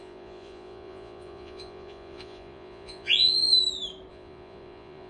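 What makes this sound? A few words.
monkey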